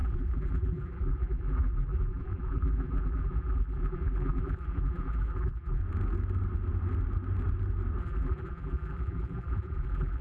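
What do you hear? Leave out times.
Steady low wind rumble buffeting the microphone of a camera mounted on a moving road bike, with the rolling hum of the bike's tyres on asphalt.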